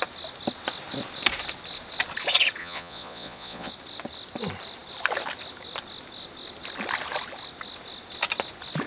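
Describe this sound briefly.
Crickets chirping in a steady, fast-pulsing high trill, with scattered sharp clicks and taps. Frogs croak in the later part.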